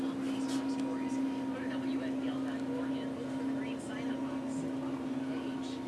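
A steady mechanical hum that holds one constant pitch, with a fainter, higher whine above it.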